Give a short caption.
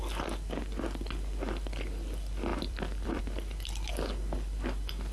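Close-miked crunching and chewing of crumbled chalk and clay-chalk pieces.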